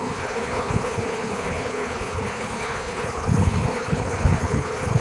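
Honeybees and wasps buzzing in flight close by, a steady drone, with a brief low rumble about three and a half seconds in.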